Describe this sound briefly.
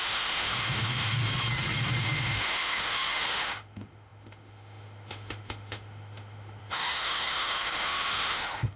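Electric screwdriver driving a manual burr coffee grinder, its motor whirring steadily as the burrs grind coffee beans.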